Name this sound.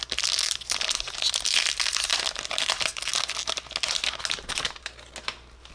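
booster pack wrapper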